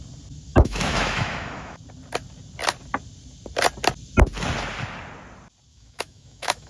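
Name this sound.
rifle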